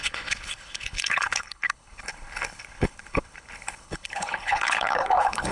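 Stream water sloshing and gurgling around a GoPro in its waterproof housing as it is dipped below the surface, with irregular clicks and knocks. It grows louder from about four seconds in.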